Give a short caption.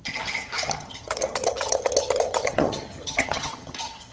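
Backgammon dice rattling in a dice cup and clattering out onto the board, with checkers clicking as they are moved.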